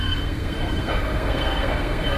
Road construction, Sony PCM D50 + Soundman OKM II
Taipei City, Taiwan